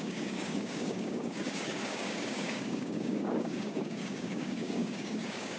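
Storm-force wind gusting and buffeting the microphone, a loud, steady rushing noise without a break.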